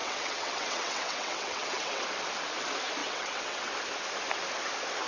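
Small rocky brook running over stones: a steady rush of flowing water.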